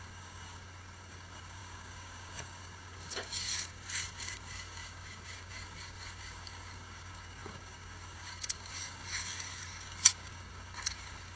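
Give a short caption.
Tiny phone screws clinking and scraping in a shallow round metal parts dish as the dish is handled and a fingertip pushes the screws around. The clinks come in a few short clusters.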